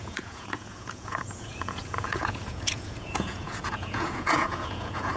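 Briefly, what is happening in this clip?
Clear plastic blister pack of a Hot Wheels card crinkling and clicking as a small die-cast car is pulled out of it, with scattered sharp clicks.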